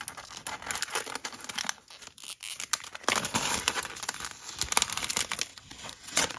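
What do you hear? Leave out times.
Crinkling and rustling of box-set packaging and paper inserts being handled.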